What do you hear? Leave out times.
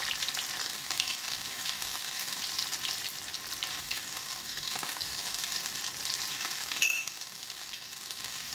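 Poha-coated rohu fish frying in hot oil in a kadai: a steady, crackling sizzle.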